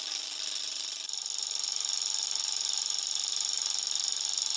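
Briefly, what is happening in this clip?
Miniature stainless-steel and brass Stirling hot-air engine running fast and steadily, a light, even mechanical whir that sounds like a sewing machine.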